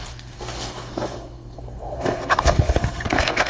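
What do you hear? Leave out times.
Trading-card packaging being opened by hand: a cardboard hobby box and its foil card packs crinkling and tearing in irregular bursts.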